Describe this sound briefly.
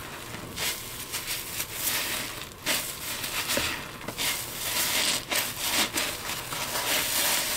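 Gloved hands squeezing and kneading a foam-soaked glitter scrub sponge in soapy lather: faint squelching and crackling of bursting bubbles in uneven surges.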